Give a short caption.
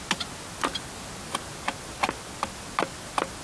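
A blade chopping into a stick held upright on a wooden chopping stump.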